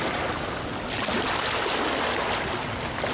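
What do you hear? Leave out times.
Ocean waves and surf.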